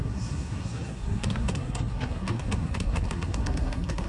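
A deep, steady rumble with a thin whine that rises slowly, like a rocket engine running. From about one and a half seconds in come quick footsteps of people running on a hard floor, about four or five steps a second.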